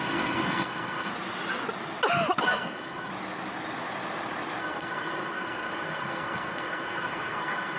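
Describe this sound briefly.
Truck's diesel engine running as the truck moves slowly through the yard, heard from inside the cab.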